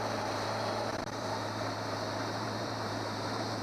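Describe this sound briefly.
Small motorboat's outboard motor running steadily under way, with water and wind noise.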